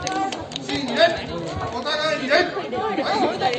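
Several people talking at once, overlapping chatter echoing in a large gym hall.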